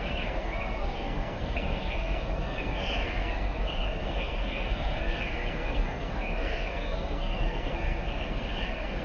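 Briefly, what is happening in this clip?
Birds chirping.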